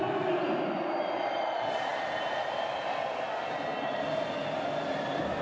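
Large arena crowd cheering steadily, with a higher hiss joining in about one and a half seconds in.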